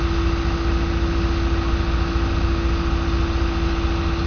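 Engines idling, heard from inside a car: a steady low rumble with a constant hum over it that does not change.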